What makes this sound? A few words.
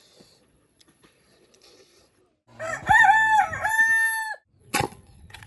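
rooster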